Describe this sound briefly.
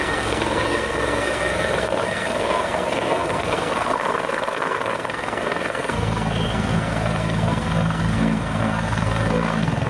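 Helicopter flying low overhead and coming in to land. A steady rotor and turbine noise carries a thin high turbine whine.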